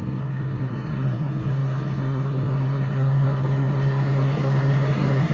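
Car engine idling, heard inside the cabin as a steady low hum while the car rolls slowly to a stop.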